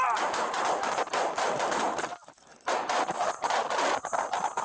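Gunfire in a shootout between police officers and an armed man: many shots in rapid succession, a brief pause about halfway through, then a further run of shots.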